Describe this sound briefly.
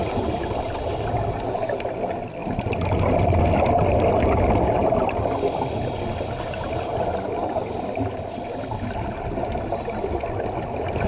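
Scuba regulator breathing heard underwater: a short high hiss on each inhale alternating with a muffled rush of exhaled bubbles.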